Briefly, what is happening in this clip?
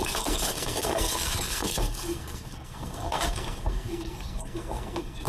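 Hands opening and handling a small cardboard trading-card box.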